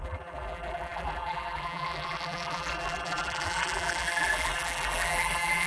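Brushless electric motor of a Fly Wing Bell 206 V3 RC helicopter spooling up on the pad, a whine rising steadily in pitch and growing louder as the rotor comes up to speed before lift-off.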